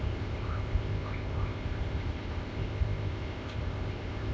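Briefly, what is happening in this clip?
Steady interior noise of a Boeing 777 taxiing: a strong low rumble with a thin, steady high-pitched whine over it, unchanging throughout.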